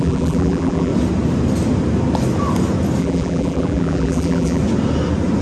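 Steady low rumble of supermarket background noise around the refrigerated shelves.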